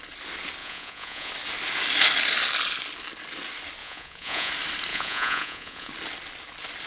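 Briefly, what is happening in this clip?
Large foam sponges soaked in soapy detergent water squeezed and kneaded by hand, over and over.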